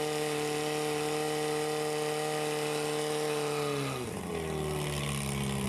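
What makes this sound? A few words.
fire pump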